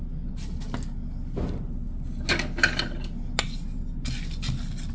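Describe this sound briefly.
Stainless-steel skillet being handled on the stovetop.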